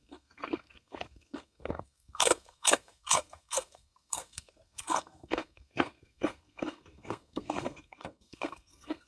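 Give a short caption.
A person chewing and crunching food, with clusters of louder crunchy bites now and then.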